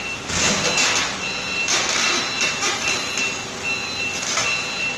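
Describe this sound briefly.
Forklift's reversing alarm beeping repeatedly over its running engine, with a few clanks.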